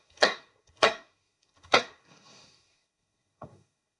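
Kitchen knife chopping carrots on a wooden cutting board: four sharp chops, the gaps between them lengthening from about half a second to nearly a second, then a lighter chop near the end.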